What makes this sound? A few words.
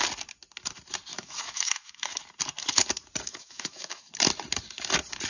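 card pack wrapper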